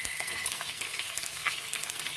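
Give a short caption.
Pieces of red snapper head sizzling steadily in hot oil in a wok, with occasional light clicks as wooden chopsticks lift the fried pieces out of the pan.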